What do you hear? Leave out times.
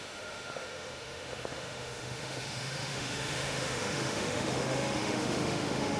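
Snowmobile engines running.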